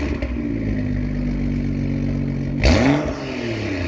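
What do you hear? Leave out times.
BMW F30 335i's turbocharged 3.0-litre inline-six, through an Fi catback valvetronic exhaust with dual tips, starting from cold and settling into a steady idle.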